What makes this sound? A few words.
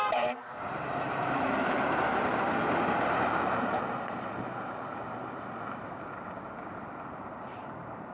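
air horn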